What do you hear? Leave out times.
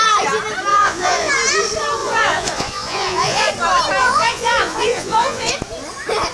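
Many children's voices chattering and calling at once, high-pitched and overlapping without a break, with a few sharp clicks among them.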